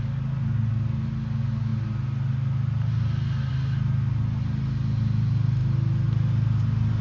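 A steady low hum from a running motor.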